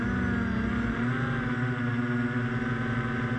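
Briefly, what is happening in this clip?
Quadcopter's electric motors and propellers whining, heard close from the onboard camera.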